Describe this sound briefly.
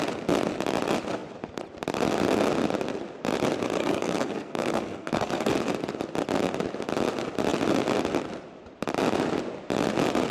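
Maltese daylight fireworks battery: aerial bursts going off in rapid, near-continuous strings of bangs and crackling reports.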